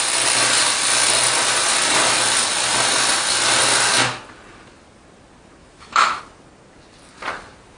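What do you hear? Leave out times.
Stick welding arc on a steel pipe.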